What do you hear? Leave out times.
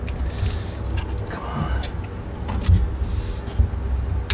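Scattered clicks and taps of a metal floor-shifter bracket and its hardware being handled and fitted into a car's transmission tunnel, over a steady low rumble.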